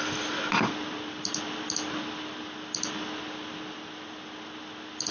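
Computer mouse clicking: about five sharp clicks, most in quick press-and-release pairs, over a faint steady hum.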